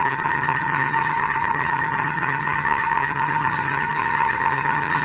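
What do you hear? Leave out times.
Vorwerk Thermomix running steadily through a timed cooking step, its motor giving a constant whine over a low hum.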